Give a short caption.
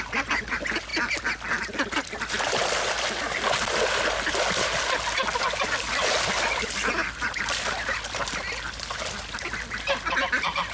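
A mixed flock of domestic ducks and geese quacking and honking on and off.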